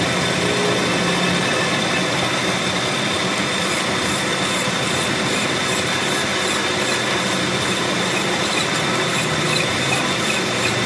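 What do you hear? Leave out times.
Metal lathe running, turning a steel workpiece.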